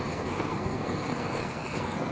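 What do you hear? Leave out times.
Handheld butane blowtorch running with a steady rushing hiss as its flame browns shredded cheese on lobster halves.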